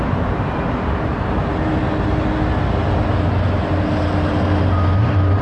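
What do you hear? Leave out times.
Steady outdoor rumble of traffic and industrial machinery.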